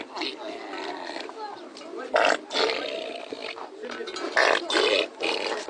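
Cattle sounds: a continuous rough animal sound with several short, harsh bursts, the loudest about two and four and a half seconds in, over people's voices.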